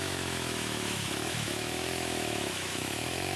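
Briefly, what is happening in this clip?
Dirt bike engine revving up and down over and over as the bike is pushed through a river crossing, with rushing, splashing water underneath.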